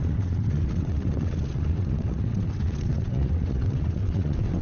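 Steady loud rumble of a moving car heard from inside the cabin: road, engine and wind noise.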